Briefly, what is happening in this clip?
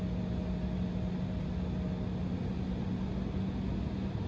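Embraer E175's GE CF34-8E turbofan engines heard from inside the cabin, running at a steady idle.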